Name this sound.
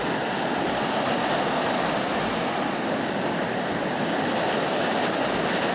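surf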